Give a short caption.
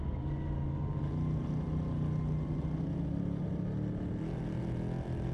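Dirt Sportsman modified race car's V8 engine running hard at racing speed, heard from its onboard camera.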